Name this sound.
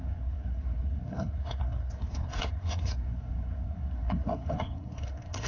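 plastic bag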